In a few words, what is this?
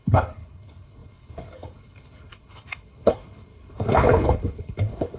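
cooking pot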